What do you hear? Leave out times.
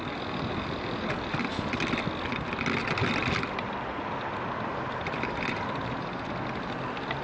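Road traffic and wind noise picked up by a camera on a moving bicycle, with a few sharp knocks as the bike goes over bumps.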